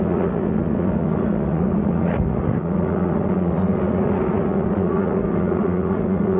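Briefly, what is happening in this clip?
Snowmobile engine running at a steady cruising speed, a loud, even drone that holds its pitch.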